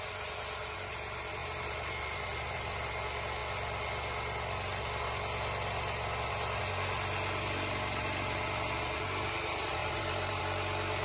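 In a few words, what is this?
reciprocating saw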